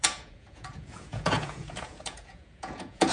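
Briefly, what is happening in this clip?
Small clicks and knocks of plastic wiring connectors being handled on a generator's alternator.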